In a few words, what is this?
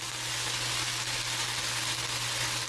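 frying vegetables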